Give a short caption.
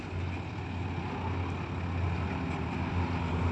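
Isuzu six-wheel dump truck's diesel engine running steadily as the loaded truck crawls across soft, muddy ground.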